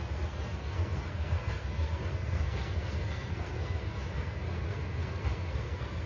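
Freight train of covered hopper cars rolling past, its wheels on the rails making a steady low rumble.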